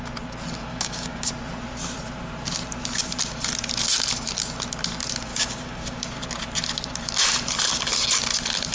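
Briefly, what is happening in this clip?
Trading cards being flipped and sorted by hand, with light clicks.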